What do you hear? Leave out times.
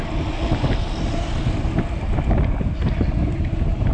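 Wind buffeting the camera microphone on a moving bicycle at about 25–30 km/h, a dense steady rumble mixed with tyre noise on a concrete road.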